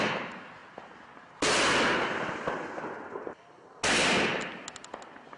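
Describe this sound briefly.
Mini canister artillery shells from a firework kit launching and bursting one after another.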